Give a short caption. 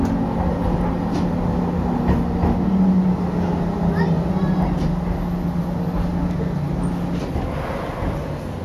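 Hokuetsu Express electric train heard from inside, braking into a station.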